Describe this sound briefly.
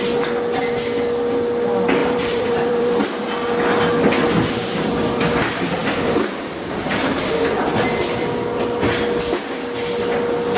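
Schäfer & Flottmann packaging machine running: a steady mechanical hum with a constant mid-pitched tone, broken by frequent sharp clacks and knocks of its moving parts as it cycles.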